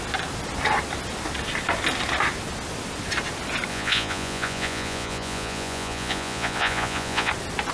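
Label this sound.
craft tools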